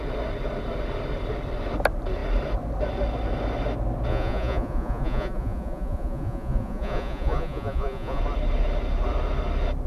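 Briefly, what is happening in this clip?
Car driving heard from inside its cabin.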